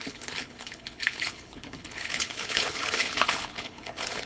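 Paper rustling with many short, irregular taps and clicks as printed cards and a sticker packet are sorted by hand on a wooden tabletop.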